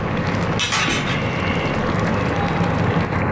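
Egg noodles in spicy sauce simmering in a steel pan, a steady bubbling hiss, with a single metal clink about half a second in.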